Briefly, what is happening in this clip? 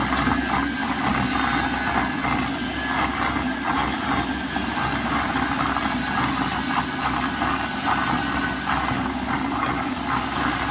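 Lab vacuum homogenizer mixer at work: a steady motor hum.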